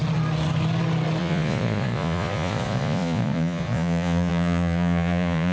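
Engines of several demolition derby cars running together on the arena, a steady loud drone whose pitch wavers slightly as the drivers work the throttles.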